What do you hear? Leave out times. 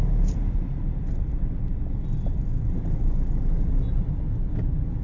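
Steady low rumble of a car driving, heard from inside the cabin: engine and tyre noise, with scattered light clicks now and then.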